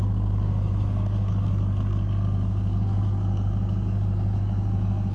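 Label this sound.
truck engine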